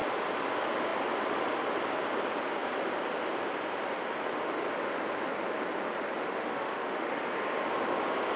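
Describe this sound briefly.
Rushing airflow over an F5-B electric glider's fuselage, picked up by its onboard camera, swelling and easing slowly as the airspeed changes. A faint steady whine runs underneath.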